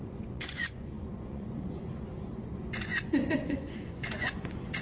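Camera shutter clicking four times: once about a second in, then three more in quick succession in the second half, each a short sharp snap.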